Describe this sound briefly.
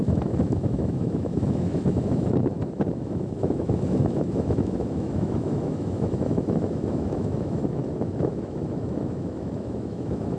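Steady wind rumble on the microphone and running noise of a motorcycle ridden at a steady cruise.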